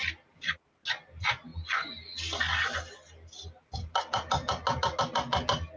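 Pet bird chirping: a few separate short chirps, then a fast run of about ten chirps near the end.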